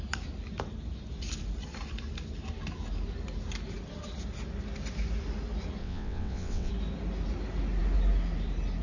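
Thin blank metal cards clicking and scraping against one another as a stack is handled and fanned, with several sharp ticks in the first half over a steady low rumble.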